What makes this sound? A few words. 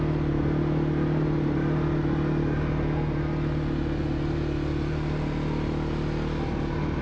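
ATV engine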